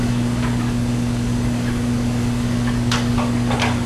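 Steady low electrical hum with faint room hiss, and a couple of short, faint ticks near the end from a dry-erase marker on a whiteboard.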